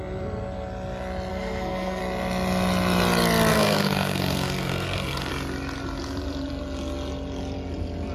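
Radio-controlled scale P-51 Mustang model with a three-cylinder inline engine making a pass. The engine drone swells to its loudest about three and a half seconds in and drops in pitch as the plane goes by, then fades.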